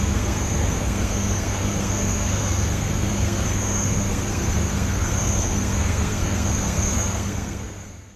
Early morning Interior room tone + exterior natural ambience
This recording is done inside a closed room very early in the morning. You can hear the exterior ambience from inside of crickets and frogs. Useful if you are looking for an ambient sound that will give you the feel of a room and a post-rain environment outside. Recorded on my iPhone 12 Pro using Dolby On app.